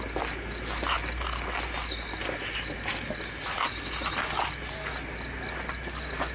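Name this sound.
insect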